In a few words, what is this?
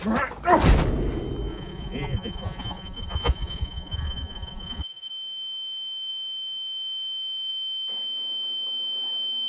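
ringing tone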